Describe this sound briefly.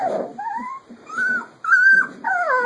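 Several young puppies whimpering and yipping as they play with each other: a busy run of short, high calls that rise and fall in pitch, one after another.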